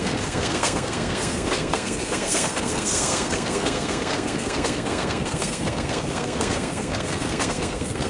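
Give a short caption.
Old broad-gauge passenger coach running at speed, heard from its open window: a steady rumble of wheels on rail with irregular clacks as the wheels pass over rail joints.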